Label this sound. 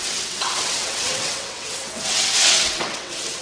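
music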